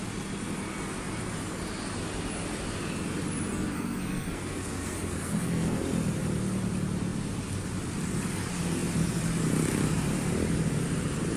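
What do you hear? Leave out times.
Road traffic.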